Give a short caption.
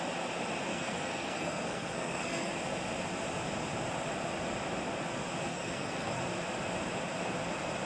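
Steady jet aircraft noise at an airport.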